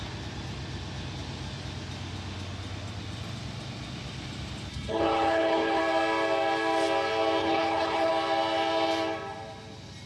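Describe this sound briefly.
Norfolk Southern freight train's GE diesel locomotives approaching, engines rumbling.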